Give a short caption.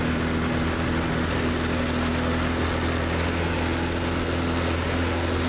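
ATV engine running under way, steady for long stretches.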